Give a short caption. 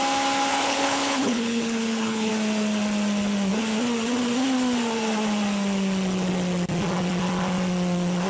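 Toyota TS040 Hybrid LMP1 prototype's V8 engine at racing speed, heard onboard over steady wind and road noise.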